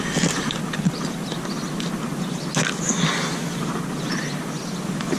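Hoof knife paring a mule's hoof sole in short scraping cuts, digging down a dark track toward an abscess. A scatter of sharp clicks and scrapes, the loudest a brief cluster nearly two and a half seconds in.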